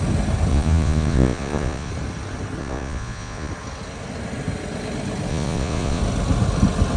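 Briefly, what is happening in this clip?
Komatsu PC360NLC-10 excavator's six-cylinder diesel engine idling steadily.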